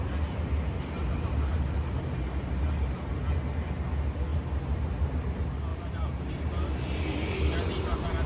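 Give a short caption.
Road traffic noise picked up by a distant camera microphone.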